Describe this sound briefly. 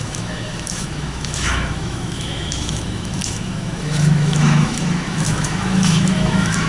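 A metal spoon stirring and pressing a sticky khoya-and-nut filling in a plate: soft squishing and scraping, with a few sharp clicks of the spoon against the plate.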